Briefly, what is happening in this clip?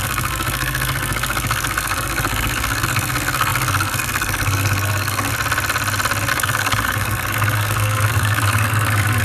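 Restored SEL 1530 toy steam engine running under steam, its oscillating cylinder giving a rapid, even beat that grows gradually louder.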